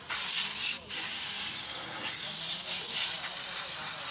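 Compressed-air siphon spray gun blasting gasoline onto an automatic transmission's exposed valve body: a loud hiss of air and spray, in short blasts at first, with a brief break about a second in, then held unbroken.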